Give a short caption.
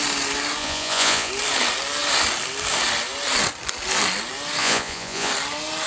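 Small handheld string trimmer running.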